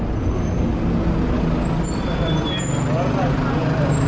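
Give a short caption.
Town-centre street traffic with a double-decker bus's diesel engine running close by, and passers-by talking.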